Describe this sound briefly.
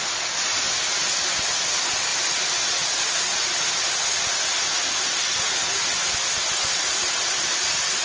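Saturated steam blowing off from a gasification boiler at about 125 psi through a half-inch valve and hose: a loud, steady hiss with no change in level.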